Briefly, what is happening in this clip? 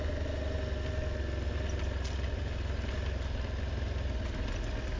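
Aprilia Tuareg 660's parallel-twin engine running steadily while the motorcycle is ridden along a dirt trail, with an occasional knock or rattle.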